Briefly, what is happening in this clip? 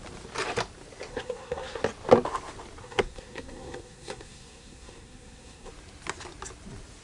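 Cardboard box and paper inserts being handled.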